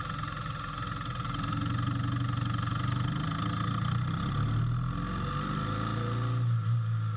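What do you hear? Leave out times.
Motorcycle engine running while riding, its pitch dropping off and climbing again several times as the throttle and gears change, with a steady rush of wind and road noise.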